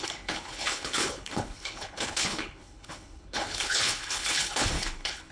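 Gift wrapping paper being torn and crinkled by hand as a present is unwrapped: quick, irregular rips and rustles, easing off briefly about two and a half seconds in.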